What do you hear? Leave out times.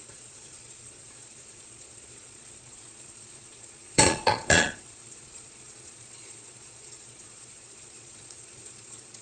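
A pot of rice and chicken simmering on a gas stove with a steady faint hiss. Cookware clanks over it.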